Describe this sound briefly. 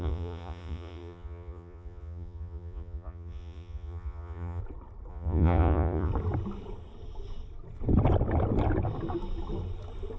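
Underwater sound picked up by an action camera in its waterproof housing.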